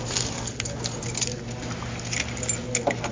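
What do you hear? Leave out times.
Keys jingling, with small scratches and clicks, as a key is used to cut open the plastic wrap on a stack of trading cards.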